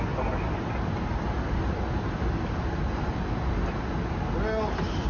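Steady low rumble and hiss inside an airliner's cockpit as it taxis after landing, with a brief snatch of voice near the end.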